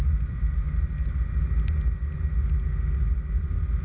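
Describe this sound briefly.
Car driving along an unpaved dirt road: a loud, steady low rumble of engine and tyres on the dirt, with scattered small ticks.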